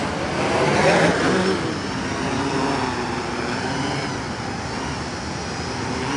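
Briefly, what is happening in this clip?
MikroKopter quadcopter's four electric motors and propellers buzzing in flight.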